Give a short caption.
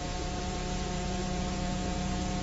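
Steady electrical hum with hiss, the noise floor of a silent film transfer with no soundtrack.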